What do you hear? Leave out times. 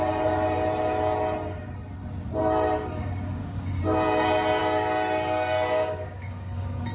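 Norfolk Southern diesel locomotive sounding its horn for a grade crossing in the standard long, long, short, long pattern, over the steady rumble of its engine. After the last blast the engine grows louder as the locomotive comes up close.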